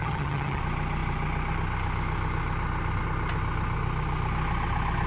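Backhoe's engine running steadily while it maneuvers a water tank on its forks.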